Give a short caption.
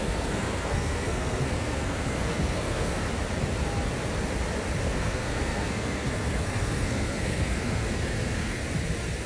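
Sopheakmit waterfall's rapids: a loud, steady rush of churning white water.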